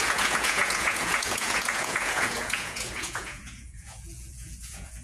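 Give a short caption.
Audience applauding.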